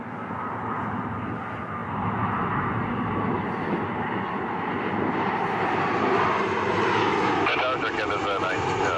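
Boeing 737 jet engines on final approach, a rumbling jet noise that grows louder as the airliner closes in and passes.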